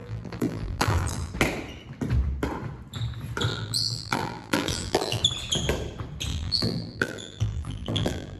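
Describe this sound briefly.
Pickleball play in a gymnasium: sharp pops of paddles hitting the plastic ball and the ball bouncing on the hardwood floor, echoing in the hall.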